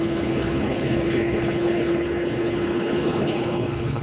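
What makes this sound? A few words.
truck horn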